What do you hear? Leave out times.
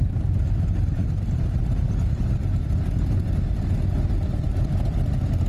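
Engines of classic cars and hot rods running at low speed as they roll past one after another, a steady low engine sound.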